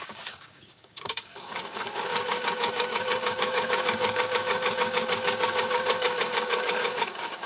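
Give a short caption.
Domestic sewing machine stitching through cork fabric: a rapid, even needle clatter that stops and starts a few times.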